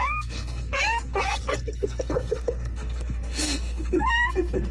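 A cat giving short, high, dog-like whining cries, each rising then falling in pitch: a few near the start and a few more near the end. Between them come quick short yips.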